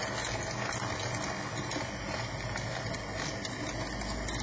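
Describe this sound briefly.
OO gauge model Class 14 diesel locomotive running on the layout with its parcels train.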